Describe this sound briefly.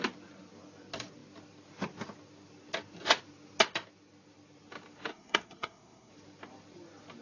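Wooden spatula stirring curry in a steel kadai, tapping and scraping against the pan in sharp irregular clicks.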